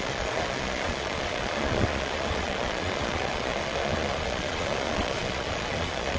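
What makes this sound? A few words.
rushing water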